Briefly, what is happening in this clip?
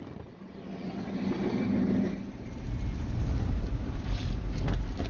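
A work truck's engine running hard, heard from inside the cab as it races around the track.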